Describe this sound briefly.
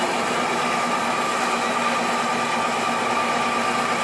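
John Deere 7260R tractor's six-cylinder diesel engine running steadily under load while pulling a seven-furrow Kverneland LO 100 on-land plough through the stubble.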